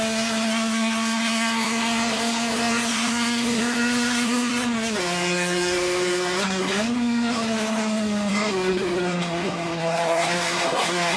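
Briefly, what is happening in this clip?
Fiat 128 race car's 1.1-litre four-cylinder engine heard from inside the cockpit, running hard with its note climbing slowly along the straights.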